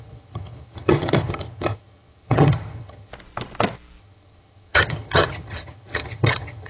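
Scattered light clicks and taps of small screws, washers and a screwdriver against a plastic fan frame as a case fan is screwed onto a liquid CPU cooler's radiator. The sharpest click comes about two and a half seconds in.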